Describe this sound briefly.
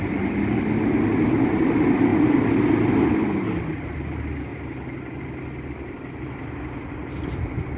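Mack LEU garbage truck's engine running and revving up and back down several times as its Heil Curotto-Can arm works, lifting a cart overhead.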